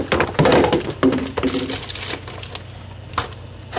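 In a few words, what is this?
refrigerator contents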